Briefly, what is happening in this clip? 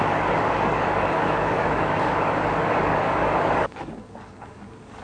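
Steady machinery running: a low hum under a continuous rush of noise.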